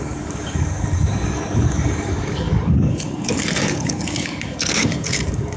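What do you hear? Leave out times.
Wind rumbling on the microphone.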